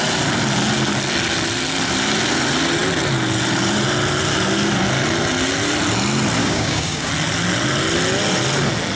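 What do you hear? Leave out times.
Several demolition derby cars' engines running at once, revving up and down in a loud, continuous din.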